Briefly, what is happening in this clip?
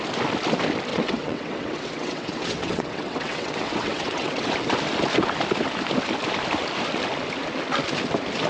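Fat-tire electric bike rolling down a wet, rocky trail: a steady hiss of the tyres on wet gravel and water, with frequent small clicks and rattles from stones and the bike.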